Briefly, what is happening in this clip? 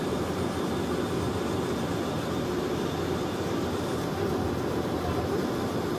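Epilog laser engraver running while raster-engraving plywood: a steady whir and hiss from its fans and the moving head.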